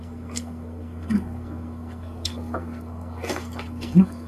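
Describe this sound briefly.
Close-miked chewing of grilled pork belly and rice, with many small wet mouth clicks and lip smacks scattered through, over a steady low hum.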